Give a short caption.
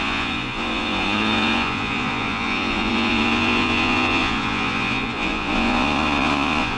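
KTM 525 XCW dirt bike's single-cylinder four-stroke engine under way, its pitch climbing and dropping again and again as the throttle is worked, over steady rushing noise.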